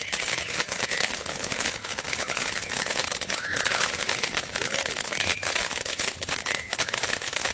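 A long, dense string of firecrackers going off in rapid crackling pops without a break, with voices faint beneath it.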